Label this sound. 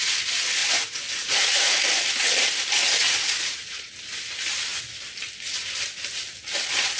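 tissue paper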